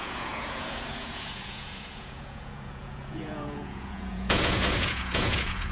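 A steady low hum and hiss, then two loud bangs about a second apart near the end.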